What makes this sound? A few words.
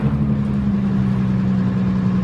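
diesel generator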